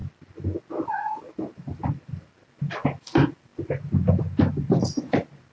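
Young kittens scampering and playing on a hardwood floor: irregular soft thumps and pattering of paws, with a short kitten mew about half a second in.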